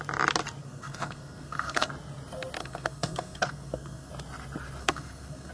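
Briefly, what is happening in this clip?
Scattered, irregular clicks of a computer keyboard and mouse being worked, over a low steady hum.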